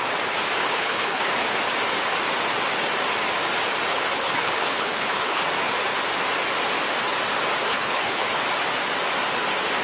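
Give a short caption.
Small waterfall and cascade rushing over rock into a pool: a steady, full hiss of falling and churning water.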